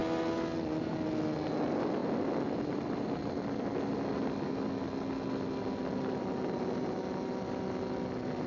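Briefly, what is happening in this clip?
Triumph Daytona 675's three-cylinder engine under hard acceleration on track, revs climbing and dropping at each upshift.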